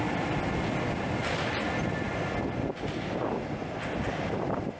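Paris Métro train running past in a tunnel, its wheels and cars clattering over the track; the noise drops somewhat about three seconds in.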